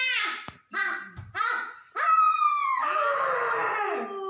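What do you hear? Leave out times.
A young girl's high-pitched voice making long, sliding vocal calls without clear words, voicing the stuffed-toy puppets.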